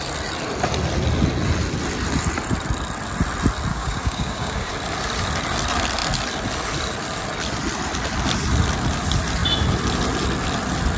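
A road bicycle rolling along a tarmac lane, its tyres giving a steady road noise under an uneven rumble of wind on the microphone.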